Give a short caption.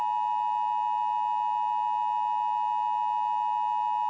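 Emergency Alert System attention signal.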